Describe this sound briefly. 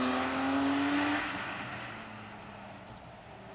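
BMW 3 Series (E36) race car engine revving hard through slalom turns. Its pitch climbs in repeated sweeps and drops back as the driver lifts and accelerates again.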